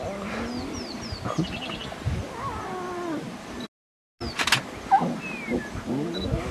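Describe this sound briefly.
Lion cub giving several short mewing calls, each rising and falling in pitch, with small birds chirping now and then.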